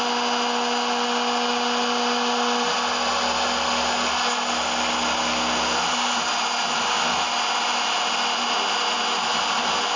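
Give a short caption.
CNC portal milling machine cutting 4 mm hard PVC sheet: the spindle runs steadily with cutting noise throughout.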